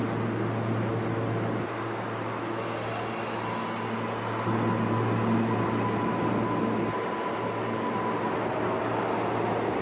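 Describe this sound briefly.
R143 subway train pulling out of the station and gathering speed past the platform, its cars running along the rails with a steady low hum.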